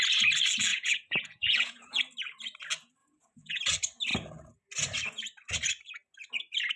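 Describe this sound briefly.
A flock of budgerigars chattering, a dense warble of quick high chirps and squawks that comes in bursts with short pauses between.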